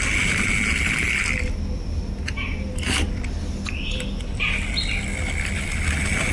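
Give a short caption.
Plastic toy tractor and trailer rolling along the floor, a faint high whirring in two stretches with a short click between them.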